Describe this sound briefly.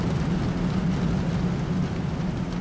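Steady background rain ambience with a low hum beneath it, slowly fading out.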